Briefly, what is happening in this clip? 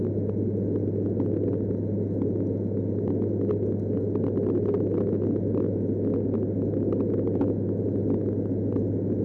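Volvo L110F wheel loader's six-cylinder diesel engine running steadily as the machine drives, a loud constant drone with scattered knocks and rattles.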